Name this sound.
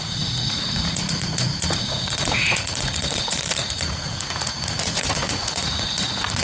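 campfire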